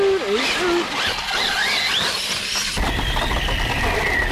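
Traxxas Slash RC truck's motor whining, its pitch rising and falling as it accelerates and slows. About three seconds in, the sound switches to a close, steady rumble with small knocks and a steadier whine, heard from a camera riding on the truck as it runs over rough grass.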